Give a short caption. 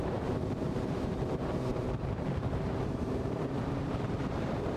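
Wind rushing over a helmet-mounted microphone at road speed, with the steady note of a Kawasaki Z900's inline-four engine cruising underneath.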